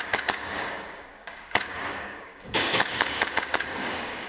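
Airsoft gas guns firing: sharp snapping shots in quick clusters, a few near the start, a single one about a second and a half later, then a rapid run of shots about three seconds in, echoing off the bare hall.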